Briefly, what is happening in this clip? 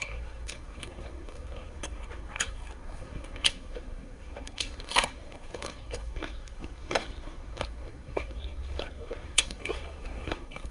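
A person biting and chewing crunchy raw vegetables, a string of irregular crisp crunches with a few sharper, louder bites now and then.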